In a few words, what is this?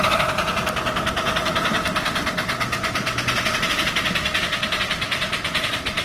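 steam locomotive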